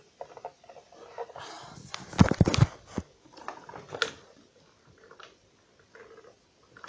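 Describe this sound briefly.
Handling noise from a handheld camera's microphone: scattered rustles, clicks and knocks.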